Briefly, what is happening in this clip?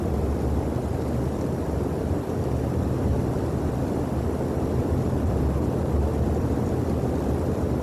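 Wind buffeting an outdoor nest camera's microphone: a loud, uneven low rumble throughout.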